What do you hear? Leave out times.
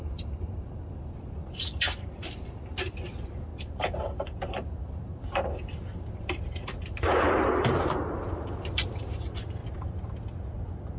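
Liquid trickling and dripping as it is poured slowly from a plastic jug into a small plastic bottle.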